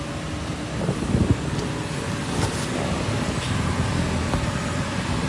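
Steady low rumble of an inflatable bounce house's electric air blower, with a few soft thumps about a second in and again near the end.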